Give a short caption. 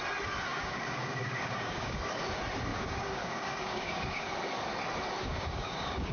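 A train running through on the rails.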